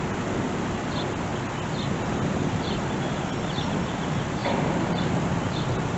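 A small bird chirping over and over, short high calls about once or twice a second, over a steady outdoor background hiss. A low hum grows slightly louder about two-thirds of the way in.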